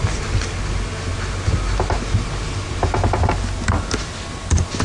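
Scattered clicks at a computer, about one a second, with a quick run of four or five about three seconds in, over a low steady hum.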